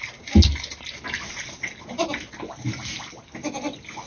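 A single sharp thump about half a second in, then faint calls and shuffling of farm animals in a straw-bedded pen.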